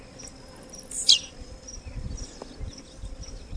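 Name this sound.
bird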